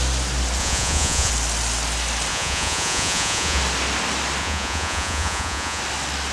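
Street traffic noise: a low rumble that fades about two and a half seconds in, over a steady hiss.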